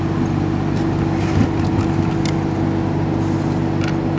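Steady mechanical hum with a constant tone, and a few faint light clicks as the metal flash bar is handled against the camera.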